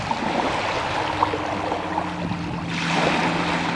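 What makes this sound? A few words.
water ambience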